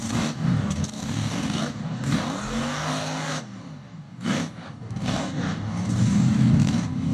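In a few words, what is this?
truck engine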